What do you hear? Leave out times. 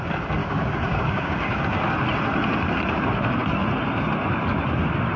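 A 7.25 in gauge Tinkerbell class live steam locomotive and its ride-on passenger cars running along the miniature railway track: a steady rumble of wheels on rails with a few light clicks.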